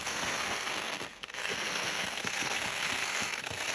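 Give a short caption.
A 1.2-inch, 268-shot fireworks cake firing: a fast run of launch thumps and bursts.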